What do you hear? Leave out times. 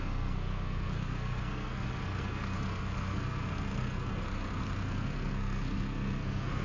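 Engine of a crane truck running steadily.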